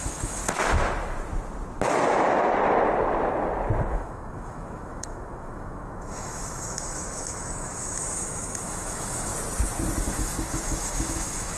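Two flashbang firecrackers, a Weco and then a Nico, going off about a second and a half apart with two sharp bangs. The second bang is followed by a long echo that dies away over about two seconds.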